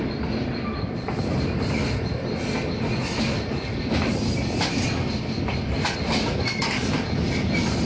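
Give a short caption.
EMD GP7 diesel locomotive's 16-cylinder two-stroke engine working under load as it pulls a train, heard up close from the locomotive's own walkway. Wheels click irregularly over the rail joints, and a steady high whine runs under the engine.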